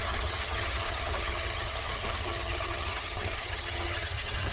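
Chicken deep-frying in hot oil in a pot: a steady sizzle and crackle of bubbling oil. A few low thuds come near the end.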